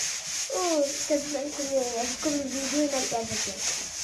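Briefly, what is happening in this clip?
A girl talking in Moroccan Arabic.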